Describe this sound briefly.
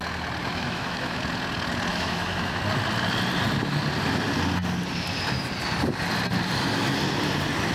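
Scania R500 V8 diesel truck engine running as the tractor and livestock trailer drive across a lot.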